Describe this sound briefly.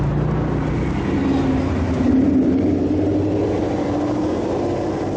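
Car engines running as modified cars drive off, the engine note climbing slowly as one accelerates away.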